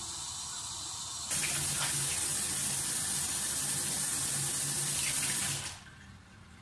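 Bathroom tap running into a washbasin: a fainter steady hiss, then the flow comes on loud about one and a half seconds in, runs evenly, and is shut off abruptly near the end.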